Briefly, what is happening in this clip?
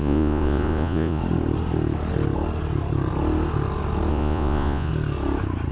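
Honda CRF110 pit bike's small single-cylinder four-stroke engine running under throttle on a dirt trail, its pitch rising and falling as the rider opens and closes the throttle.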